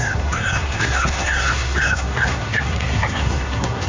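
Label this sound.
puppy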